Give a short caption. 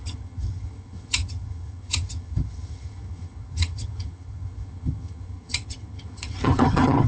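Fabric shears cutting through jacket fabric along a pinned paper pattern: a series of crisp blade snips with soft sliding and rustling between them.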